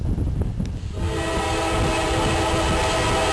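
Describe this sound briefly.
Norfolk Southern diesel locomotive's air horn blowing over a low rumble as the train approaches.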